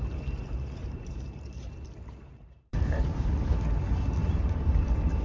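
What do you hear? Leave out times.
Low, steady seaside rumble of wind on the microphone and water at a seawall.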